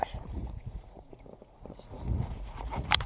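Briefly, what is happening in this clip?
Low wind rumble on the microphone and water around a small inflatable boat as a landing net is worked in the lake.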